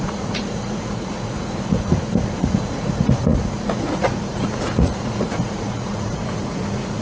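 Baby rabbits gnawing and nudging a carrot on a cardboard box: a run of small crunches and soft knocks in the middle, the loudest two about a second and a half apart, over a steady low hum.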